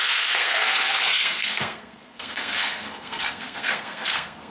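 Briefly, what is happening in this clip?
Sheets of newspaper flyers rustling and being cut with scissors.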